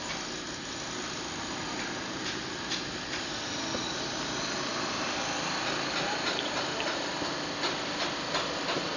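Steady outdoor background noise, a rushing hiss with a faint low hum that comes in about halfway through, and a few light clicks.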